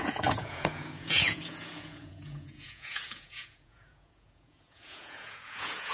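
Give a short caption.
Handling noise: irregular clicks, taps and rustling in two spells.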